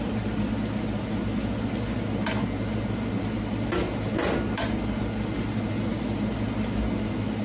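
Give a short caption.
Ripe plantain slices frying in oil in a skillet, a steady hiss with a low hum under it, while a metal fork clinks against the pan and plate.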